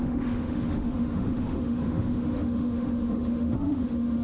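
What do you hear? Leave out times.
Jet ski engine running steadily under way, mixed with rushing water and wind noise.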